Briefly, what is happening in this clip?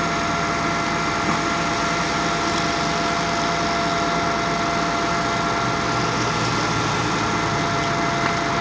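Truck-mounted concrete boom pump running, a steady engine and hydraulic drone with a high whine, as it sucks the cleaning sponge back through its pipeline.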